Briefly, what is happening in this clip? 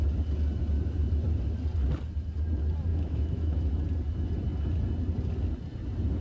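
Cabin sound of an Embraer ERJ145 regional jet moving on the ground: a loud, steady, deep rumble with a thin turbofan whine that rises slowly in pitch.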